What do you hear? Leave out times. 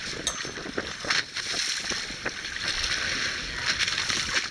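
Sea water sloshing and splashing against the side of a boat, with wind buffeting the microphone and a few sharp knocks.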